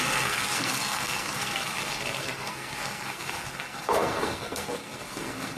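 Beaten egg sizzling faintly in a buttered steel frying pan on low heat just after being poured in, the sizzle slowly dying down as the egg spreads. A short louder sound about three and a half seconds in.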